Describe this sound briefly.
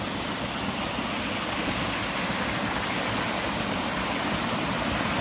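Mountain stream rushing over rock slabs in small cascades: a steady, even rush of water.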